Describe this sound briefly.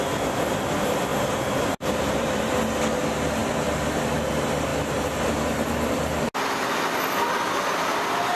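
Steady, loud industrial noise from the hot metal re-ladling bay of a steel plant, as molten iron is handled and a hot metal car is moved on rails.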